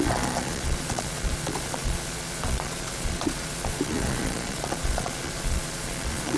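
Typing on a laptop keyboard: irregular key clicks in quick runs and single taps, over a steady low hum.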